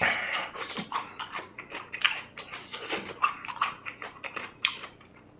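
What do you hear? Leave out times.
Close-up chewing and biting of crispy fried chicken in spicy sauce.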